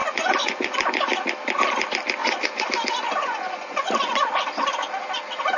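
Chef's knife chopping cucumber on a cutting board: quick, even blade strikes on the board, about five a second, which stop a little past halfway.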